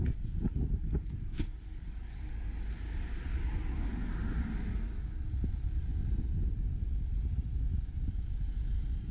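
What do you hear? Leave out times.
Low rumble of wind buffeting the camera microphone, gusting unevenly.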